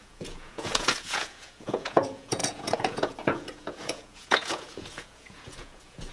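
Metal parts and tools clinking and clattering as they are handled, in irregular knocks, with a brief metallic ring about two seconds in.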